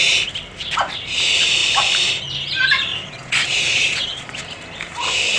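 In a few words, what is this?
duckling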